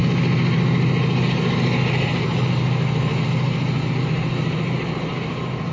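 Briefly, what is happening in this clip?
Class 68 diesel locomotive's Caterpillar V16 engine working hard as the train pulls away from the platform.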